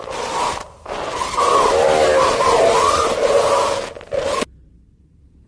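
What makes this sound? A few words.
static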